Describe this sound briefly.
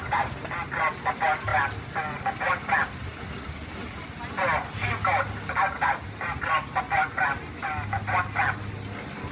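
Market-stall ambience: people talking close by in a language the recogniser did not transcribe, over a low, steady engine hum that shifts pitch now and then.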